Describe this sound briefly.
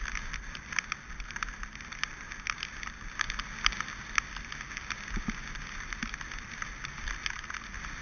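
Mountain bike rolling down a wet, muddy dirt track: steady tyre hiss and spatter from the wet surface, with a constant crackle of small clicks and knocks from grit and the bike rattling, over a low rumble.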